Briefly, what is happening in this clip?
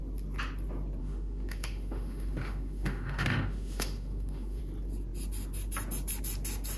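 Felt-tip marker scratching on paper in quick back-and-forth colouring strokes.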